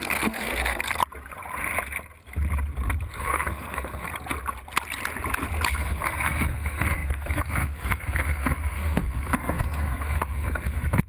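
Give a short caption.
Water rushing and slapping against the nose of a board skimming fast over choppy sea, with steady wind rumble on the microphone.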